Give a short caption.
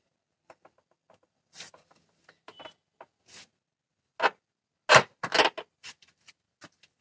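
Scattered clicks and knocks of hands handling the plastic air intake hose and air box under a car bonnet.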